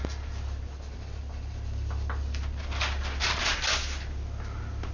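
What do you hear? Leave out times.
A sheet of lined paper rustling as it is handled and held up.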